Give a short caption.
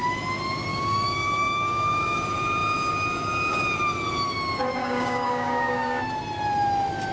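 Federal Q mechanical siren winding up and coasting slowly back down in three long wails, heard from inside a fire squad truck's cab with the truck's engine humming underneath.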